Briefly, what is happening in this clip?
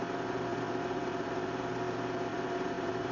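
Steady mechanical whir of a home-movie film projector running, an even hum with a faint constant tone, unchanging throughout.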